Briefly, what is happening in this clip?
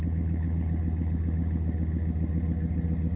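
Cold start of a 2000 Dodge Ram 1500's 5.9 Magnum V8, heard at the exhaust tip through headers and a Jones muffler. The starter cranks briefly, the engine catches and runs with a deep, mellow exhaust note. Its pitch rises and falls several times before it settles into a steady idle.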